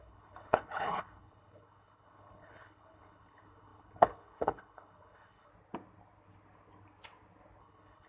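Eating instant noodles: a plastic fork scraping and clicking against a ceramic bowl, with quiet chewing. A short scrape about a second in, a few sharp clicks around four to six seconds in, then faint ticks.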